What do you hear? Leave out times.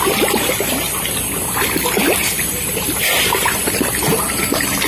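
Fish rising to take feed at a pond's surface: scattered small splashes and plops on the water.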